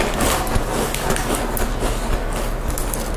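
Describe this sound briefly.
Close-up chewing and biting of a dry cracker snack: repeated small crunching clicks and mouth sounds.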